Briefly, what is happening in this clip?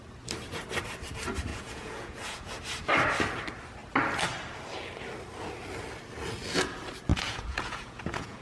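Masking tape being handled on a cardboard template.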